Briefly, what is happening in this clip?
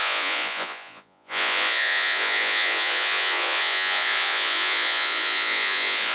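Electric jigsaw cutting a round hole in a thin sheet panel.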